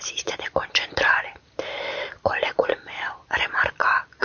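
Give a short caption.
A woman reading aloud in a whisper: her voice is reduced to whispering by severe laryngitis.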